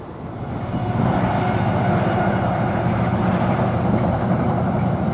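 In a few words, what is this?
freight train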